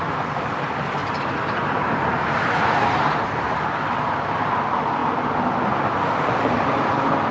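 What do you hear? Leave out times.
Road traffic on the street below.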